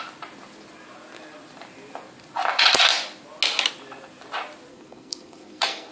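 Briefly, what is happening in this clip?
A small hard object clattering and scraping on a desktop as a budgerigar picks it up, drags and drops it with its beak.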